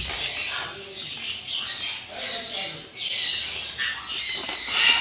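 Pet birds squawking and chirping, many shrill calls overlapping without a break.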